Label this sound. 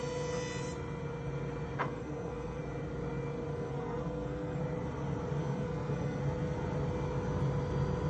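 planer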